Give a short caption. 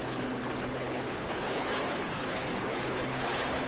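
The Bixler 3 RC plane's electric motor and propeller running steadily, heard from the onboard camera with heavy rushing airflow noise. A thin motor whine holds steady.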